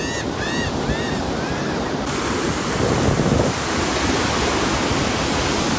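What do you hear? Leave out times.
Ocean waves breaking in the surf.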